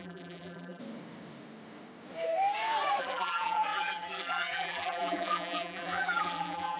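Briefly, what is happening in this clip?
Crowd chatter.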